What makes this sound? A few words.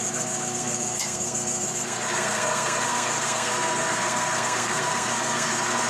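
milling machine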